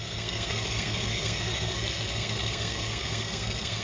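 Cougar powerboat's engines running at speed, a steady low drone under loud rushing wind and churning wake water.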